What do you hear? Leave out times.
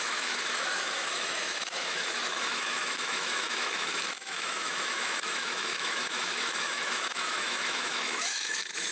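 Drill press running steadily as its bit bores into a clamped aluminum block, cutting easily with a baby-oil and paraffin-oil cutting fluid.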